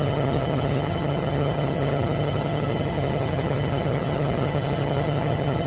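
Class 66 diesel locomotive standing still with its EMD two-stroke V12 engine idling: a steady, loud running sound with a fast, even low throb and steady hums above it.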